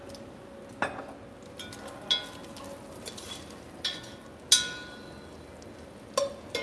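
Diced bacon sizzling as it renders in an enamelled Dutch oven, stirred with a utensil that knocks and clinks against the pot about four times, the sharpest clink just under five seconds in.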